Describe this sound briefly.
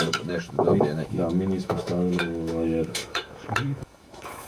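Forks and plates clinking during a meal.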